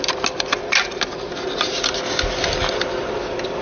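Light clicks and taps of hard plastic as the body of a plastic AMT 1955 Chevy Bel Air model kit is handled and fitted down onto its chassis, with a sharper click about a second in.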